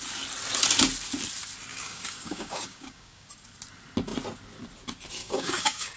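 Hands rustling through dry shredded wood-wool packing in a cardboard box, then a few light knocks and scrapes as the flat cut-out kit pieces beneath are shifted.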